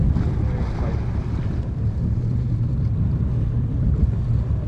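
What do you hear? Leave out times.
Wind buffeting the microphone over the steady low rumble of a boat rocking in choppy sea.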